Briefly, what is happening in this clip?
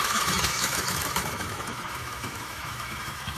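Hornby OO gauge A4 'Bittern' model locomotive running on track, its electric motor and wheels whirring steadily.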